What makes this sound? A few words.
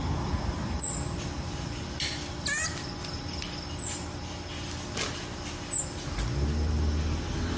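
marmoset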